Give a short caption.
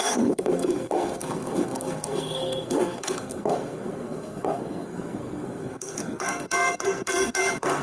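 Thick masoor-dal batter being beaten in a metal bowl: a steady run of quick wet clicks and scrapes against the bowl.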